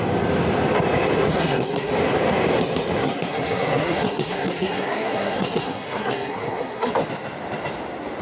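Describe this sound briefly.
Gotemba Line electric train passing over a level crossing.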